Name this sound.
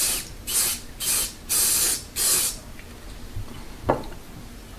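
aerosol spray can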